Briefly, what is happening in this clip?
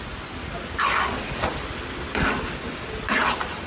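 A metal spoon scraping and knocking against a metal pan as it stirs thick, sticky glutinous rice with jackfruit, with a low sizzle from the cooking mixture underneath. The scrapes come in irregular strokes, a few sharper knocks among them.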